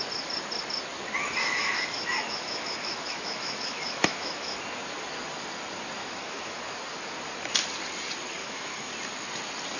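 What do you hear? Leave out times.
Outdoor ambience with a steady hiss, a rapid high trill early on and high descending chirps later. A few sharp knocks stand out.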